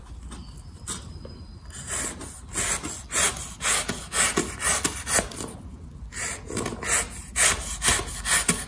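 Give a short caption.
Rough Ryder pocket knife with a 440 steel blade slicing a strip of corrugated cardboard into fringes.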